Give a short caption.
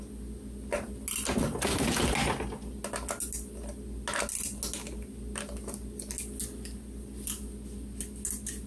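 Hand tools and small metal engine parts clinking and knocking on a workbench over a steady low hum.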